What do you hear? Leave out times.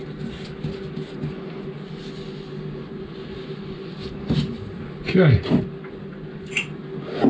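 Gloved fingers rubbing and pressing peel ply down onto wet epoxy filler: a long run of quick faint crackles and scratches over a steady low hum.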